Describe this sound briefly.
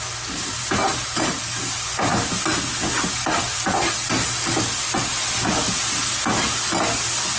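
Chopped spices and tomato sizzling in a nonstick frying pan over a gas flame.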